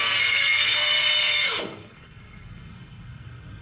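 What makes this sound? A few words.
die grinder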